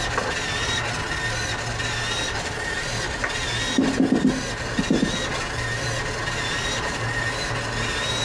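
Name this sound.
robot wheels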